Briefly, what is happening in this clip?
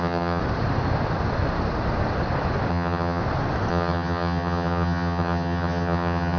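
A column of tracked armoured military vehicles driving past in file.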